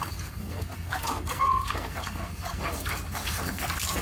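Pig feeding on green vegetable stems off a concrete floor: irregular wet chewing and crunching clicks, with one short high squeak about one and a half seconds in.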